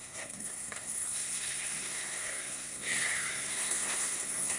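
Eggs frying in hot oil in a pan: a steady sizzle that swells about two and a half seconds in as the egg is lifted and folded over with a spatula.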